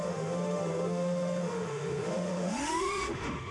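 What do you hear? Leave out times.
FPV racing quadcopter's motors and propellers whining, heard close up from on board. The pitch holds fairly steady with small wobbles.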